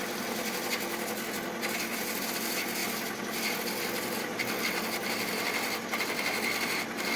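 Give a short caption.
Metal lathe running under cutting load, its turning tool peeling shavings off a spinning epoxy-resin cylinder. A steady motor hum runs under the scraping of the cut, and a higher whine swells and fades a couple of times.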